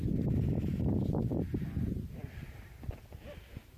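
Wind buffeting the microphone: an uneven low rumble, strongest in the first two seconds and dying down toward the end.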